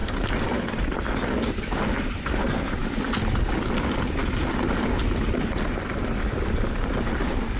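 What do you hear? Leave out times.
Kona Process X mountain bike riding fast down rocky dirt singletrack: tyres rumbling over the ground, with constant rattling and frequent sharp knocks from the bike over rocks and roots, and wind noise on the microphone.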